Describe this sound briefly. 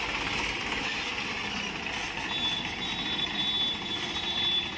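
Massey Ferguson tractor's diesel engine running steadily as the tractor pulls away at low speed for a test drive.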